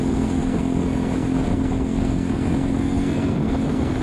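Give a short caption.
Racing kart's engine running hard under load.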